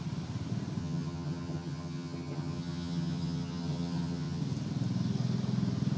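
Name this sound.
vehicle engine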